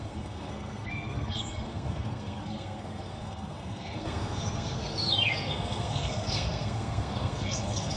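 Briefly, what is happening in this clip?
Birdsong ambience: many birds chirping and giving short falling whistles, scattered throughout, over a steady low rumble.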